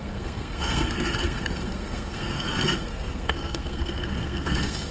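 Wind rumbling on the microphone, with the faint whirring of a fishing reel being cranked to retrieve a freshly cast lure, and a single sharp click about three and a half seconds in.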